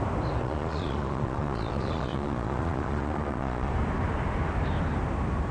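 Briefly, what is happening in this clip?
Steady low rumble and hiss of airfield ambience.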